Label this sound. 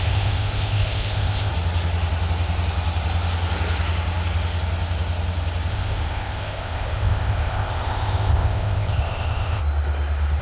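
diesel locomotive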